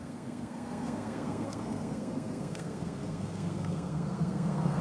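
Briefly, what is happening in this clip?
A motor vehicle's engine passing by.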